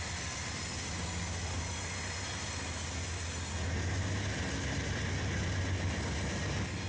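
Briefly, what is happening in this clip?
CN freight train's lead diesel locomotives approaching and passing close by, with a steady, loud engine rumble and the train's horn sounding.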